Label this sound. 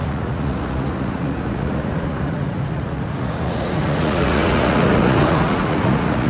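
traffic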